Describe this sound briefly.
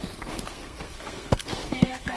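Footsteps walking along a grassy, muddy dirt trail, an uneven run of soft thuds and scuffs, with faint voices now and then.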